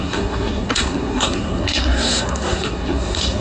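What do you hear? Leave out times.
Close-up chewing and biting of chicken curry and rice eaten by hand: a run of small wet mouth clicks.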